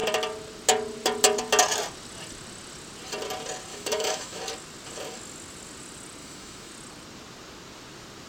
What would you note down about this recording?
empty beer can svaying in a strong wind - probably as "device" to scare out wild animals from the garden